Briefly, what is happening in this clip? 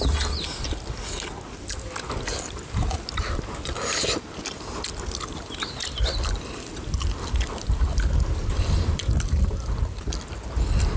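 Eating sounds: hands mixing rice on steel plates, scattered clicks and clinks of steel bowls and cups, and soup being sipped from a bowl, over a low rumble of wind on the microphone.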